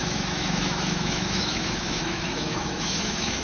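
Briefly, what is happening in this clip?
A motorcycle engine running at a distance, faint under a steady high hiss.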